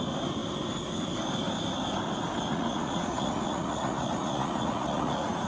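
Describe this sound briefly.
Handheld butane torch burning with a steady hiss, its flame passed over wet acrylic paint to bring cells up to the surface.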